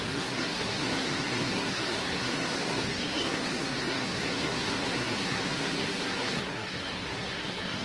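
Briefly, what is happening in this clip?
Steady rushing of a river in full flood, churning fast below a bridge.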